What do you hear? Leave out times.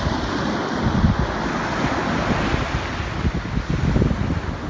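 Ocean surf washing ashore with wind buffeting the microphone.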